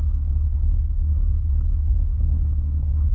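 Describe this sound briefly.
BMW M3 Competition's twin-turbo inline-six idling steadily, a deep even rumble heard from inside the cabin, with a few faint clicks over it.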